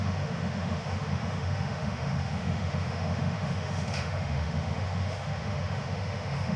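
Steady low rumble and hiss of a gas stove burner heating oil in a wok, with a faint brief crackle about three and a half seconds in.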